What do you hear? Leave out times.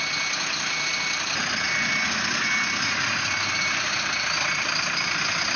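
A heavy cargo truck reversing.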